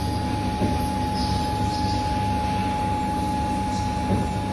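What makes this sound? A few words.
machining centre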